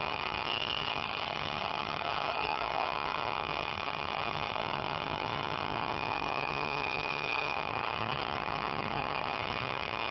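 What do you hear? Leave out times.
Road traffic in heavy rain.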